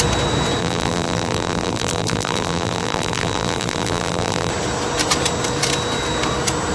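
A dog eating dry kibble from a bowl: scattered sharp clicks and crunches, several in quick succession around the middle, over a faint steady hum.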